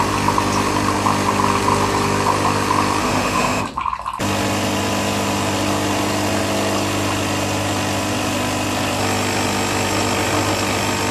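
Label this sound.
kitchen appliance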